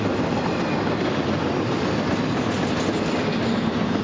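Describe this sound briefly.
Double-stack intermodal freight train rolling steadily past: the loaded well cars' wheels rumble and clatter on the rails.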